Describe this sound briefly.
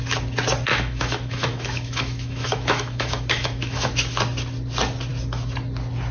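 A tarot deck being shuffled by hand: a string of short, irregular card snaps and rustles. A faint steady hum runs underneath.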